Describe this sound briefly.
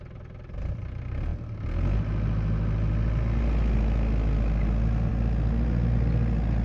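Tractor diesel engine idling steadily.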